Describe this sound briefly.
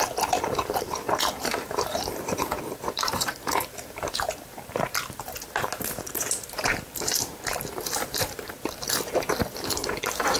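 Close-miked chewing of gummy hamburger candies: a steady stream of short, sticky mouth clicks.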